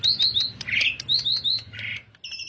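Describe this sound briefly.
Asian pied starling (jalak suren) singing in full voice: fast runs of chirps and short whistled notes.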